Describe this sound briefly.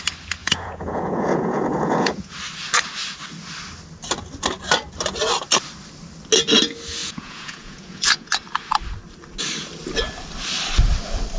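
Camp cooking kit and food packaging being handled by hand: scattered clicks, taps and scrapes of a metal pot and utensils.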